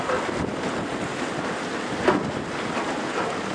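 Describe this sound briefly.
Steel hull of a Great Lakes freighter pushing through harbor ice.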